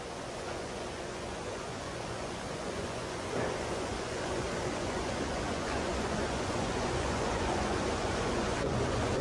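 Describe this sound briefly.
Steady rushing hiss of a Mark VII AquaJet touchless car wash spraying water, slowly growing louder.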